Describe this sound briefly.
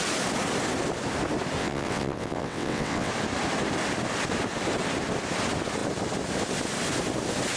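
Storm surf breaking against a breakwater of concrete tetrapods, with strong wind buffeting the microphone.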